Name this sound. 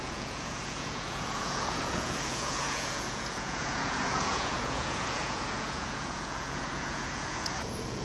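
road traffic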